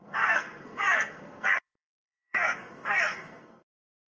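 Crow cawing: three harsh caws, a short pause, then two more, each call dropping in pitch.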